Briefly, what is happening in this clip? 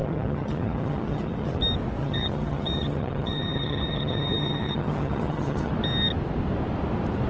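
Handheld metal-detecting pinpointer beeping as it closes on a coin in the sand: a few short beeps.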